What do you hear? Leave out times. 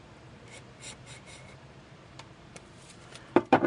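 Plastic shrink-wrap on a phone's retail box being picked at and torn off by hand.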